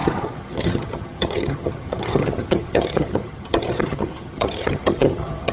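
Socket ratchet wrench clicking in short back-and-forth strokes, tightening the blade bolt of a Cub Cadet CC999ES mower; irregular runs of sharp clicks.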